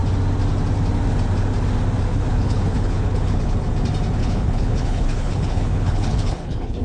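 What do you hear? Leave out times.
Cabin of a 1971 Crown Super Coach school bus under way: the engine drones steadily under a constant hiss of road and wind noise.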